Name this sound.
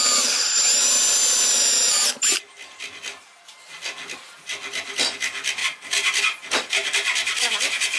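drill, hacksaw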